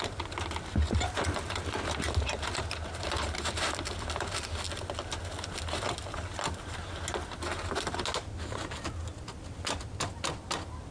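Irregular sharp metallic clicks and clinks of a metal S-hook being fitted between a wood-stove's titanium chimney pipe and its cap, metal tapping on metal under gloved hands.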